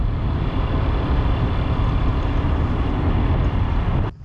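Loud, steady noise of a moving road vehicle with rushing air, which cuts off suddenly about three and a half seconds in.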